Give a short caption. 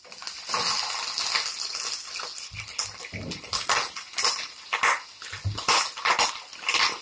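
Hot oil in a frying pan spitting and crackling, with many sharp irregular pops. After a break it settles into a steady sizzle as a boiled whole chicken fries.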